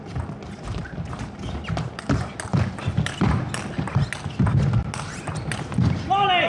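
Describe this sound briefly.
Table tennis rally.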